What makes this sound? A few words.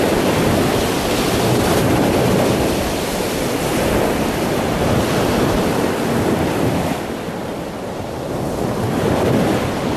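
wind noise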